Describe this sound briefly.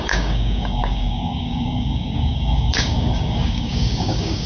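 Sharp, irregular clicks from a small hand tool working on the open plastic housing and metal shield of a Garmin Alpha 100 handheld GPS, about seven in all, with low rubbing and handling noise in between.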